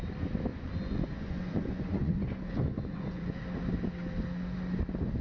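Diesel engine of heavy construction machinery running steadily with a low, even hum. Wind buffets the microphone over it.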